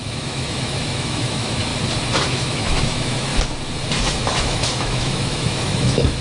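Steady hiss of background noise, with a few soft scattered thuds and rustles in the middle and near the end as a person walks up and sits down on a sofa.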